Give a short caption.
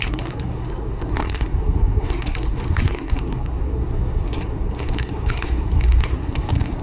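House sparrows feeding at a bowl of mixed seed: irregular small clicks and crunches of beaks picking at the seed.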